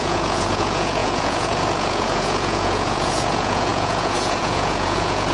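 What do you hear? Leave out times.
Paver block making machinery running with a loud, steady drone and hum.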